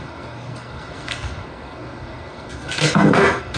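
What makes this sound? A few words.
glue gun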